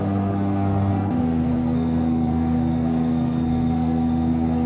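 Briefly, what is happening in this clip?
Shadow microlight aircraft's engine running steadily, a constant pitched drone.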